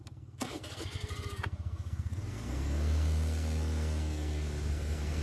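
Small vehicle engine running with a pulsing beat, then revving up about two seconds in and holding a loud, steady note as it moves off, with wind on the microphone.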